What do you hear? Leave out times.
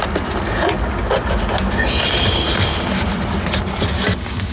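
Irregular clicks, taps and scrapes of objects being handled, over a steady low hum.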